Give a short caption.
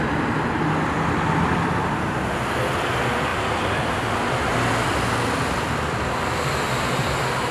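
Steady road traffic on a multi-lane city road, a continuous rush of tyres and engines.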